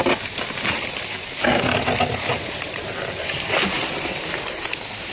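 Dry leaf litter rustling and crackling as hands rummage in it, with scattered sharp clicks of twigs or leaves snapping. A denser rustle comes about two seconds in.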